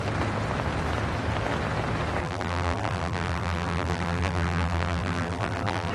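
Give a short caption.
Steady rain falling on wet paving, an even hiss with no pauses, with a low steady hum underneath.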